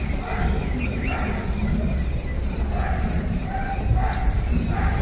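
Several short, high bird chirps, faint over a quiet background.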